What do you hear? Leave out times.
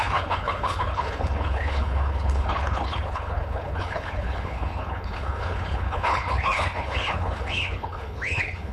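Chickens clucking on and off.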